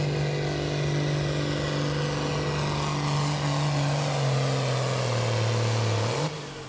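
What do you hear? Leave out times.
John Deere altered farm tractor's turbocharged diesel engine running flat out under load as it pulls a weight sled, with a high whine over the engine note that slowly drops in pitch.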